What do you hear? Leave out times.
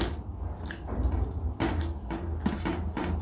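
Eating by hand: fingers squishing and mixing rice and dal on a metal plate, with many short sharp clicks and taps at irregular intervals. A steady low hum lies underneath.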